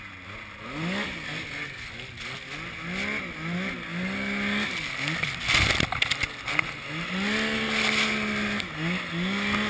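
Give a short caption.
Yamaha Nytro snowmobile's four-stroke three-cylinder engine running hard through deep powder, its pitch rising and falling with the throttle and dropping off briefly several times as the rider lets off.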